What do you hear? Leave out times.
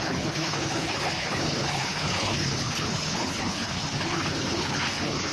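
Steady rumbling machine noise with a hiss, running without pause.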